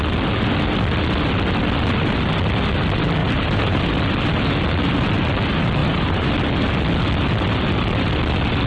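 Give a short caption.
Offshore racing powerboat running at speed, heard from on deck: a loud, steady engine drone at a constant pitch mixed with the rush of wind and water.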